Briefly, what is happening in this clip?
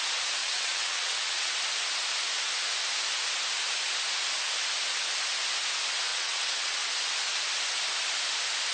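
Rushing water of the Brooks River rapids below the falls: a steady, even hiss with no breaks.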